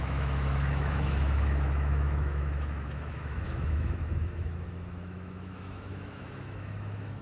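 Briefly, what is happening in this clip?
A heavy vehicle engine running with a low, steady hum.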